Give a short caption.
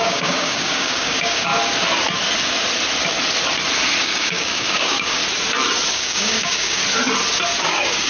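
Marinated mutton sizzling in hot oil and ghee with fried onions in a large metal pot, stirred with a metal ladle that scrapes and clinks against the pot.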